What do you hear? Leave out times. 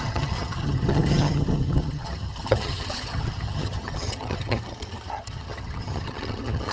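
Mountain bike descending rocky dirt singletrack: tyres rolling over dirt and loose stones, with frequent knocks and rattles from the bike.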